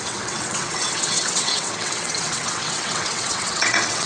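Ketchup and ginger-garlic sauce frying in oil in a non-stick wok, a steady sizzle, with a brief louder noise about four seconds in.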